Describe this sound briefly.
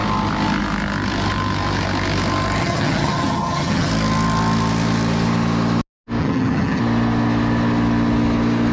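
Pickup truck driving, heard as a low engine and road rumble inside the cab.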